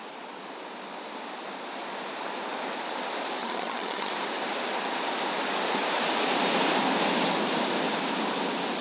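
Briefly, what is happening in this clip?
Ocean surf breaking and washing up a shore as a continuous rush with some wind.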